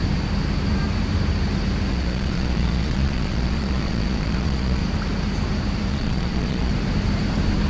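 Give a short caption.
Wind buffeting an unshielded camera microphone: a steady low rumble that flickers without a break, with a thin steady high tone running through it.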